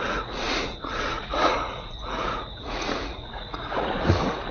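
Water splashing and sloshing in soft swishes, about two or three a second, as a hooked Murray cod is played near the surface close to the wading angler. A faint steady high insect drone runs underneath.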